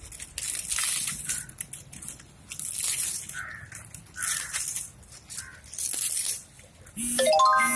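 Dry coconut palm frond leaves crackling and rustling as they are torn and broken up by hand, in bursts about a second apart. A short run of rising tones sounds near the end.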